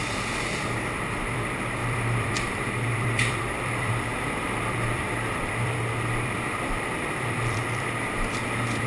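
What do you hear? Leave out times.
Air spray gun hissing steadily as it atomizes paint onto a car's body panel.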